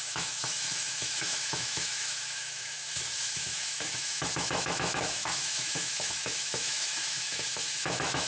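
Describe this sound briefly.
Butter and chopped garlic sizzling in a stainless steel saucepan while a wooden spoon stirs and knocks against the pan. The sizzle is steady, and the spoon's knocks come singly.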